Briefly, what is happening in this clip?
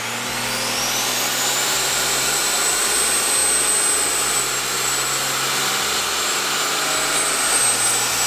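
Toyota Supra's turbocharged B58 inline-six with a Remnant big-turbo kit, making a full-throttle dyno pull.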